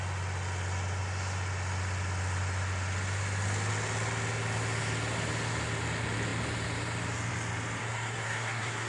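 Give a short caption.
Tractor diesel engine running steadily.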